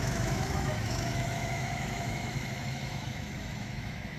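Go-kart engines running as karts pass and pull away along the track, the hum loudest at first and slowly fading.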